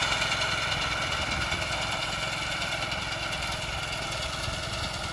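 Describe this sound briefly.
Engine of a home-rebuilt rice harvester running steadily.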